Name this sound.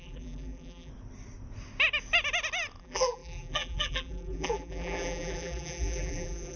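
baby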